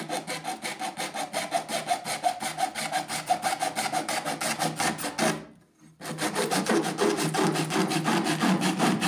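Bare hacksaw blade, held by hand, sawing back and forth into a plastic jug in quick short strokes, about six a second. The sawing stops briefly about five and a half seconds in, then starts again louder.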